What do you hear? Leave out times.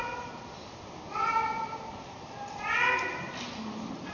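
A young child crying in short wails.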